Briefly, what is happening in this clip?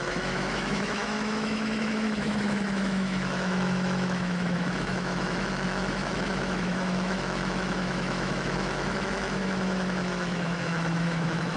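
Sport motorcycle engine heard from on board at track speed, its pitch rising and falling with the throttle through the corners.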